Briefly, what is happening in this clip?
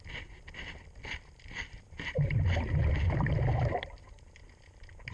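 Diver breathing underwater through a regulator.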